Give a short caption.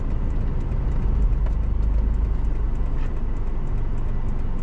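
A van driving on a rough dirt road, heard from inside the cabin: a steady low rumble of engine and tyres, with a few brief knocks.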